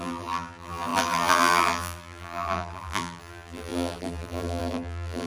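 Plastic toy vehicles being pushed and rolled across a wet wooden board, their wheels scraping and rumbling in uneven swells. A sharp click comes partway through and a louder knock near the end.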